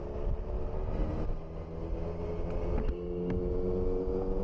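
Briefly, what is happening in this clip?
Kawasaki Versys 1000's 1000 cc four-cylinder engine accelerating under the rider.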